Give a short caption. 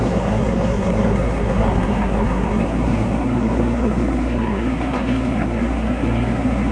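Tracked bulldozer's diesel engine running steadily at an even speed, with no revving.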